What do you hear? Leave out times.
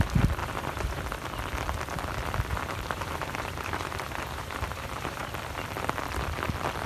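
Steady rain falling on flooded paddy water and mud: a dense, even hiss of fine drop ticks.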